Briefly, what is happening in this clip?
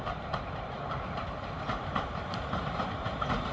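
Long timber train of loaded log wagons rolling past, its wheels clattering over the rails.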